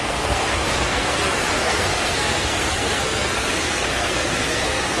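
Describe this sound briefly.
Arcing fountain jets splashing into a pool: a steady, even rush of falling water.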